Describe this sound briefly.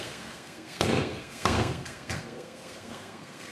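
About six dull thuds at uneven intervals: aikido practitioners thrown down onto a padded mat floor, their bodies and hands hitting the mat in breakfalls.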